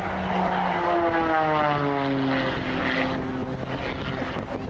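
Aerobatic propeller plane's engine at high power, its pitch falling steadily over a few seconds as it climbs away, the sound easing off toward the end.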